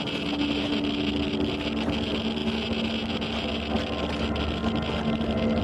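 A Geiger counter crackling with dense, rapid clicks over a steady low hum.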